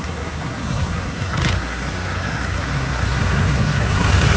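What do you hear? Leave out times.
Powertrac tractor's diesel engine revving hard under load as the tractor strains in deep mud.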